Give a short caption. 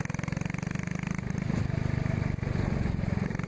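Racing kart's engine running hard through a lap, heard from a camera mounted on the kart, its pitch climbing under acceleration and falling when the throttle is lifted. A few short knocks break in along the way.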